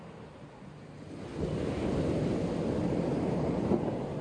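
Sea waves washing onto the shore: a lull, then a wave surges in about one and a half seconds in, washes for a couple of seconds and eases off near the end.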